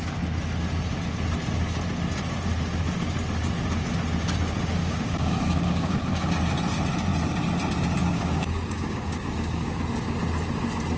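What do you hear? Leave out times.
Tractor-mounted Jasmesh 912 combine harvester on an Eicher 557 tractor, its diesel engine running steadily under load while the machine cuts and threshes standing paddy, with a deep, continuous hum.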